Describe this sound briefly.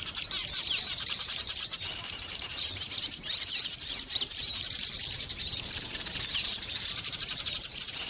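Bird-lure recording of many small birds calling together, led by the chattering of fighting Eurasian tree sparrows.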